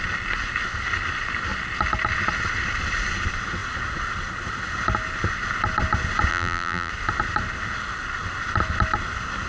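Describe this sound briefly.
Steady hiss of a body-worn camera moving over a snowy dirt track, broken by many irregular sharp clicks and knocks.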